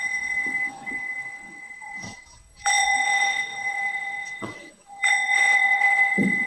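A small metal meditation bell struck three times, about every two and a half seconds, marking the end of a silent meditation. Each strike rings on in a clear, slowly fading tone. The second and third strikes are louder than the first.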